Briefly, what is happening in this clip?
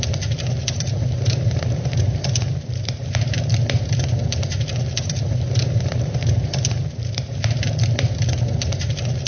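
Wood fire burning in an open fireplace, crackling with many small sharp pops and snaps over a steady low rumble of the flames.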